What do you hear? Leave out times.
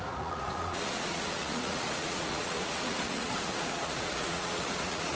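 Steady rush of water flowing through a Fabbri river rapids ride's raft channel, a continuous even noise.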